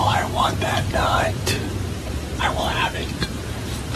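A man's faint whisper, breathy and unvoiced, in two short stretches: at the start and again about three seconds in, over a low steady hum.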